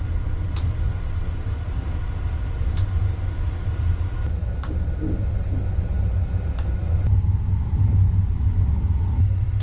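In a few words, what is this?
alarm clock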